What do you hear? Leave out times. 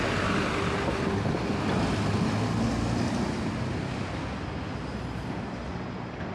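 City buses' engines running as they pull away, turn and draw in, with surrounding traffic noise.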